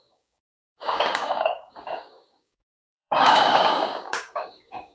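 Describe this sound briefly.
A man's breath pushed out hard with each dumbbell curl.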